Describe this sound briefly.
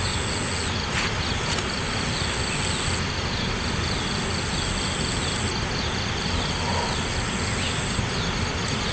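Insects trilling in a rice paddy.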